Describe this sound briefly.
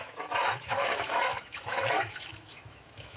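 Dishwater splashing and sloshing in basins and pots as dishes are washed by hand, in irregular splashes.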